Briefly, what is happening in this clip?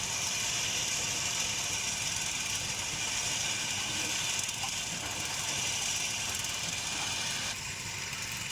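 Diesel engine of a JCB 3DX backhoe loader running as it works in a quarry, with a steady hiss over the engine sound.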